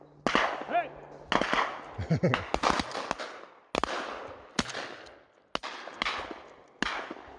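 Shotgun shots from several hunters firing at flushed pheasants, about a dozen sharp reports at irregular intervals, some close together in pairs, each trailing off.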